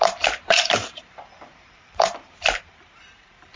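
Blue squishy rubber spider toy squeezed by hand, giving short sharp crackly squelches, mostly in quick pairs, with quiet gaps between them.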